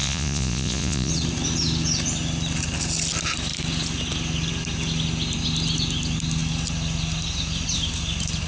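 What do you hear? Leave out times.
Outdoor ambience.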